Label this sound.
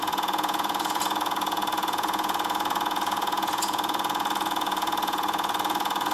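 machine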